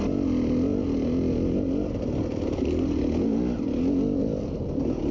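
KTM EXC 300 single-cylinder two-stroke enduro engine, heard through a microphone inside the rider's helmet, revving up and down in short swells as the throttle is worked over rough ground.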